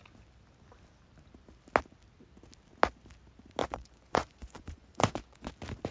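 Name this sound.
clicks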